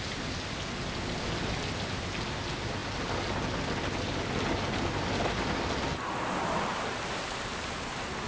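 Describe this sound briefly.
Heavy rain pouring steadily onto a wet road.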